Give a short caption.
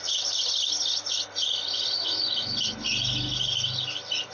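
Metal lathe running while the cutting tool takes a cut along a brass bar.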